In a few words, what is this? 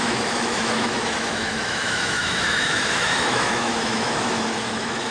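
train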